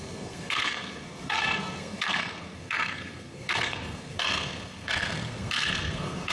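Eskrima (Filipino short) sticks striking each other in a partner drill. A sharp, briefly ringing clack comes about one and a half times a second, nine strikes in all, starting about half a second in.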